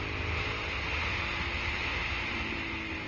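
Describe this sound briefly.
Sport motorcycle engine being ridden through tight bends, its revs falling and rising again several times as the rider backs off and accelerates between corners, over a steady rush of wind.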